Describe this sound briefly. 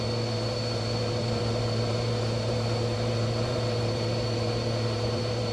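Vacuum cleaner running at a steady pitch, a whine over rushing air.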